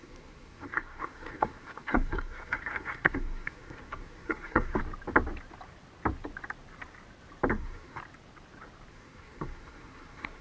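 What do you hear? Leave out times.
Water splashing and slapping against a plastic kayak hull as it is paddled in through small waves, heard as irregular splashes and knocks.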